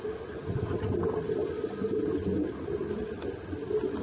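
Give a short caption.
Low, muffled underwater rumble picked up through an underwater camera's housing, rising and falling irregularly.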